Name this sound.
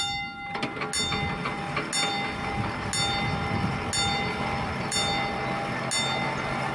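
crossing bell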